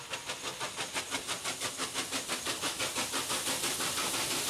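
Norfolk & Western J-class 4-8-4 steam locomotive 611 working hard at speed, its exhaust chuffing in fast even beats, about six a second, getting louder as it comes up. Near the end the beats blur into a steady rush and hiss of steam as the engine passes close by.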